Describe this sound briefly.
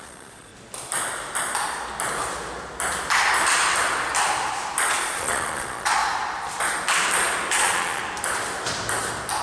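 Table tennis ball clicking off paddles and the table in quick rallies, a string of sharp ticks.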